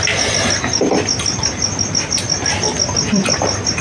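A cricket chirping in a steady, fast, even pulse, with a few soft smacks and clicks of people chewing food eaten by hand.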